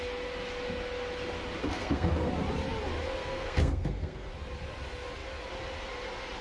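Iveco 72C17 refrigerator truck's machinery running with a steady hum and a whine, with a cluster of knocks and clatter about halfway in and one sharp knock a little later.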